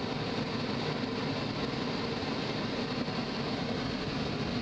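Two homemade venturi-type propane forge burners, each with a MIG-tip gas jet and an open air intake, test-firing side by side: a steady, even rush of gas and flame.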